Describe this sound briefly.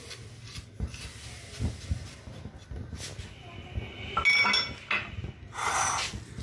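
Dishes clinking and a silicone spatula scraping as spices are tipped off a plate into a bowl.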